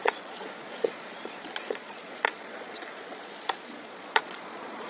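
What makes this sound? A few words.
water lapping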